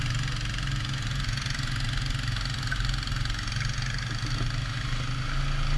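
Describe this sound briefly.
ATV engine running steadily under way, its pitch wavering a little with the throttle.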